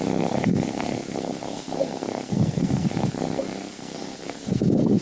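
A kitten purring close to the microphone, in pulses that swell and fade every second or two, the strongest near the end.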